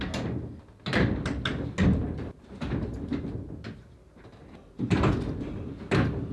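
Mirrored sliding wardrobe door being lifted and jostled in its track: a series of sharp knocks and thuds with rattling between them.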